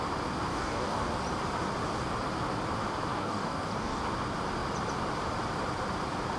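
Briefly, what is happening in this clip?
Small waterfall plunging into a rock pool: a steady rush of falling water.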